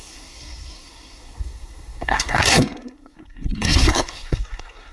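A person jumping feet-first off a boulder into a river: a loud splash about two seconds in, followed about a second later by a second, shorter rush of splashing water. Before it, the river flows with a low, steady rush.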